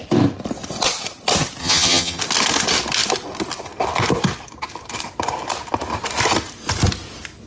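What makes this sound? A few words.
plastic wrapper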